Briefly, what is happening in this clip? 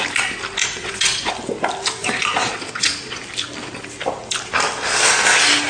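A person slurping noodles and chewing.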